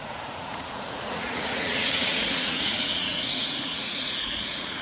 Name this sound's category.
Sound effects > Vehicles